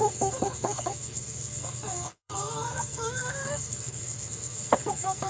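Young hens clucking and giving short, wavering calls, some drawn out into warbling trills, over a steady high chorus of insects.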